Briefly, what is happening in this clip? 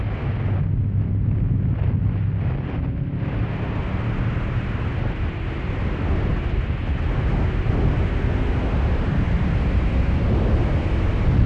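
Heavy wind buffeting on an action camera's built-in microphone at riding speed, with the 1997 Honda VFR750F motorcycle's V4 engine running underneath.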